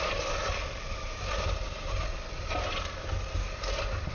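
Drumstick (moringa) pieces frying quietly in oil in an aluminium pressure cooker, with a plastic spatula stirring them and giving a few soft scrapes and knocks against the pot.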